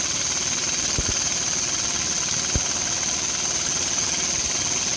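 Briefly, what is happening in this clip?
Snap-on 750 ft-lb pneumatic impact gun, fed at 165 psi, hammering continuously on a puller to force a rust-seized cylinder barrel off its piston on a Subaru 360 two-stroke engine.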